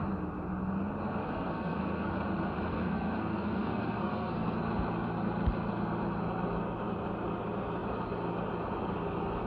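Jet ski engine running steadily, feeding water through the flyboard hose as the hose is drawn taut, with a single short thump about five and a half seconds in.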